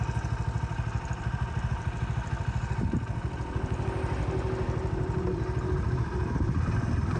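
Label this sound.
motorcycle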